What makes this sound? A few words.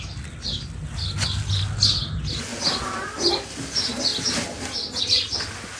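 chirping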